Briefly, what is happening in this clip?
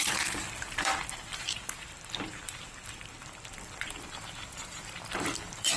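Chicken pieces and chicken liver frying in a wok, a steady sizzle, with a metal spatula scraping and knocking against the wok in sharp clicks as the meat is stirred.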